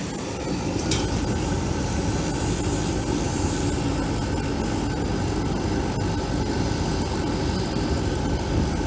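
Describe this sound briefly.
Orion HPE310-L kerosene jet heater lighting up.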